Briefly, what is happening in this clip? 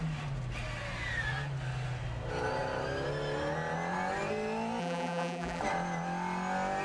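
Classic Mini's A-series four-cylinder engine heard from inside the cabin, driven hard on a hillclimb run. Its note climbs under full throttle and drops sharply at each gear change or lift for a corner, over and over.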